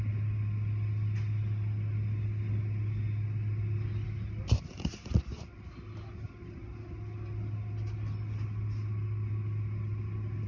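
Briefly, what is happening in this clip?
Automatic tunnel car wash heard from inside the car: a steady low hum with a faint hiss of spray as cloth and brush strips work over the car.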